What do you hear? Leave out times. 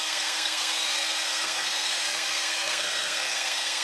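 Handheld electric mixer running steadily on its first (low) speed, its beaters whisking chocolate mousse filling mix and milk in a glass bowl: a steady motor hum with a high whine.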